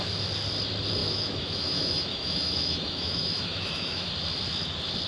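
Night insect chorus of crickets: a steady high trill, with a second, higher call repeating in short regular pulses.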